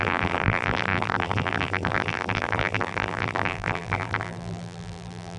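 Audience applauding: a dense run of hand claps that thins out and stops about four and a half seconds in.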